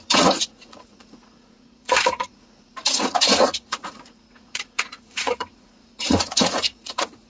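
A plastic scoop digging into and pouring gritty potting mix, potting soil mixed with coarse decomposed-granite sand, in about six short scraping, rustling bursts.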